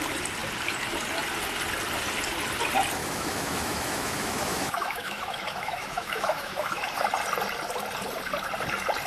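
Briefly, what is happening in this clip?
Shallow forest stream trickling and splashing over rocks.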